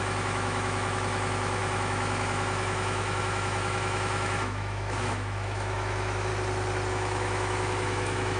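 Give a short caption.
Diesel injection pump test bench running, its drive motor turning the injection pump under test, with a steady hum, a high hiss and several steady tones as the pump is calibrated.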